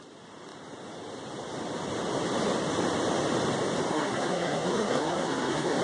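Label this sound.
microphone noise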